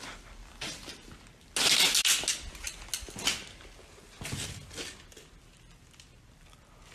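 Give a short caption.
Irregular footsteps crunching and scraping over rubble and broken boards on a floor, with scattered crackles and clatters of debris underfoot.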